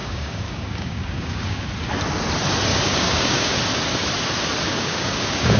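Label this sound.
rain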